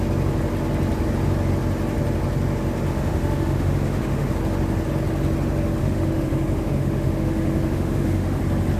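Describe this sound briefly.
Motorboat engine running steadily under way, a low, even hum.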